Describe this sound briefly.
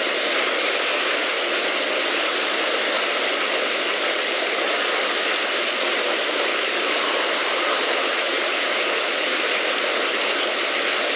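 A steady, even rushing hiss that runs without a break or any change, with no distinct events in it.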